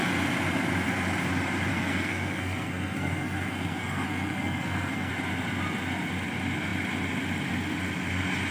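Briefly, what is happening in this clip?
Combine harvester engine running steadily: a low, even drone with a slight regular pulse.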